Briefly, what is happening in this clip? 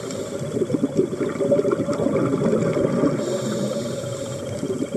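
Underwater water noise: a continuous low bubbling and gurgling.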